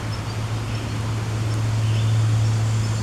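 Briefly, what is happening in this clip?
Outdoor ambience along a wooded track: a steady low hum that swells and fades, with faint high chirps and a few sharp clicks.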